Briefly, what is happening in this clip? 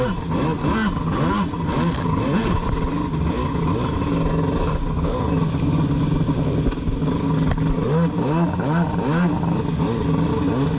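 Freestyle stand-up jet ski engines running hard on the water, the pitch rising and falling with the throttle.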